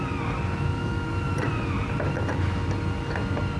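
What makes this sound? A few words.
wrench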